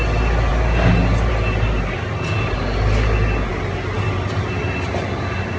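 A steady low rumble of background noise with a few faint clicks and a faint high tone that comes and goes.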